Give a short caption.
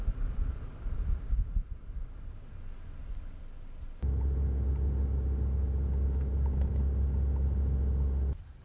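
A car driving along a narrow paved road.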